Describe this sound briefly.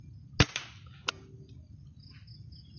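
Birds chirping in short repeated series over a steady high whine.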